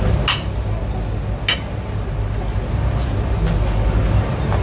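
Cutlery clinking against plates during a meal: a few sharp clinks, the loudest about half a second in and another a little later, over a steady low hum of a restaurant dining room.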